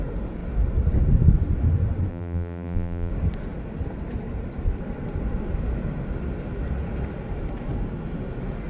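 Wind buffeting the microphone: a low rumble that gusts louder about one and a half seconds in.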